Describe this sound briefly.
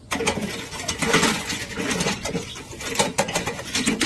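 Motorcycle roller chain rattling and clicking over its steel sprockets as a homemade braiding machine is hand-cranked.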